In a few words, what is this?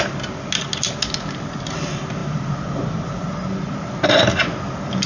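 LEGO bricks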